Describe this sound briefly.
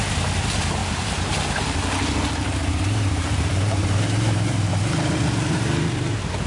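Adventure motorcycle engine running under throttle in low gear as it rides through a shallow rocky stream, over a steady rush of water and wind noise.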